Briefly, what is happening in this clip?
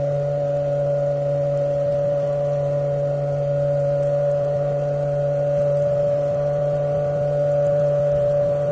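Small DC motor of a homemade cardboard-and-plastic-bottle vacuum cleaner running steadily as it sucks up sawdust.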